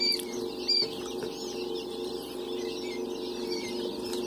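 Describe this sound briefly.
Newborn giant and Chinese quail chicks peeping: runs of short, high peeps that come and go, over a steady low hum.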